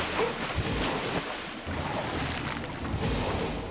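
Rushing, splashing sea water and surf as a body bursts up out of the sea, turning duller near the end.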